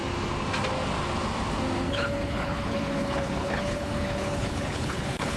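Grimme Ventor 4150 self-propelled potato harvester running as it digs along the potato rows: a loud, dense machine noise with a steady whine that shifts pitch a few times and occasional light clicks and rattles.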